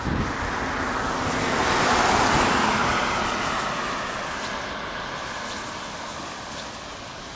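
A car passing close by: its tyre and engine noise swells to a peak about two and a half seconds in, then fades slowly as it drives away. Wind buffets the microphone at the start.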